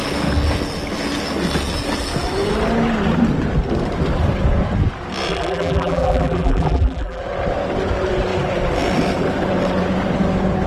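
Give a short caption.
A fishing boat under way, its outboard motor running, with wind buffeting the microphone and water rushing along the hull.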